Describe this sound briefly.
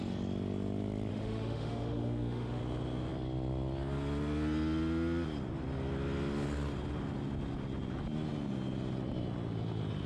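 Pit bike engine heard from on board at racing pace, its revs climbing and dropping over and over as the rider accelerates down the straights and backs off for the corners.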